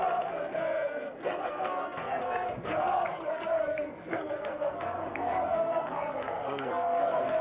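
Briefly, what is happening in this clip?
A marching column of sailors chanting and shouting together, many men's voices holding drawn-out notes.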